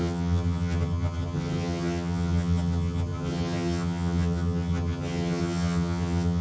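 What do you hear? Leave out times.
A 12 hp Briggs & Stratton flathead lawn mower engine running steadily and loud through a motorbike-style exhaust can.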